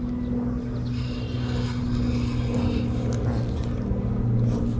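A steady, even-pitched low motor drone.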